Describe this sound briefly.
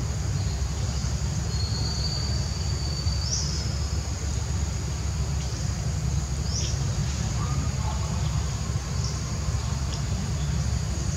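Outdoor insect drone, steady and high.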